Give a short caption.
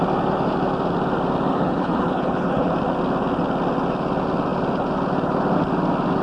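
Portable circular-blade sawmill (a Mobile Dimension mill) running steadily, its engine and large saw blade in a continuous drone.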